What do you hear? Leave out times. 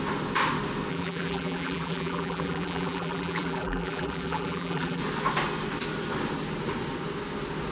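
Food frying in a pan on a gas stove, a steady sizzle, with a few sharp knocks and clatters of kitchen handling.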